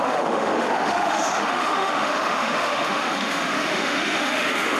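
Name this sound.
background noise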